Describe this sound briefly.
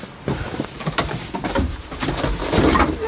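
Knocks and clunks of someone climbing into a Kioti tractor cab and handling the cab door.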